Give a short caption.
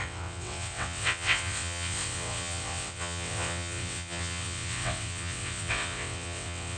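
Chopped garlic, shallots and onion sizzling in hot oil in a ceramic nonstick frying pan. A wooden spatula stirs them, scraping and tapping against the pan in scattered clicks.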